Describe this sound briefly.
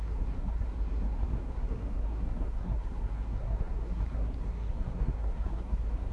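Steady low rumble of a car cruising at motorway speed, heard inside the cabin: road and tyre noise with the drone of the car itself.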